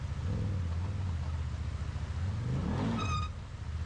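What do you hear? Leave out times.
Can-Am side-by-side engine revving in three hard bursts of throttle, pitch climbing during each, as it struggles to climb out of a creek over a rock ledge. The rush of the creek's water runs under it.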